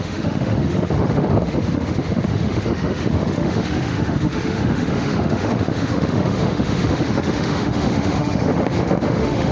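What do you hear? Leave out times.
Steady wind rushing over the microphone of a phone mounted on a road bike in motion, mixed with road noise from the ride.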